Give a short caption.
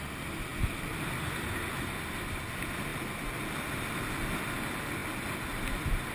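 Wind buffeting a helmet-mounted action camera while riding a Honda VFR800 VTEC, with the motorcycle's V4 engine running underneath.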